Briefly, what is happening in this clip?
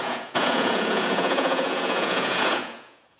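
Cordless drill with a hole saw cutting through the top of a small boat's hull side.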